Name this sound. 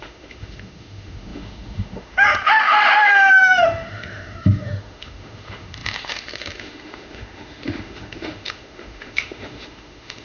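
rooster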